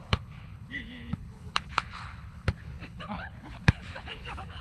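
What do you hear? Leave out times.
A volleyball being struck again and again during a rally: a dozen or so sharp smacks spread through.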